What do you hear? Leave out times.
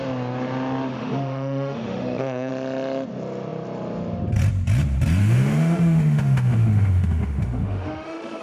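Opel GT's 1.9-litre straight-four engine revving hard, its pitch climbing and falling again and again as the car accelerates and shifts, in several short recordings spliced together.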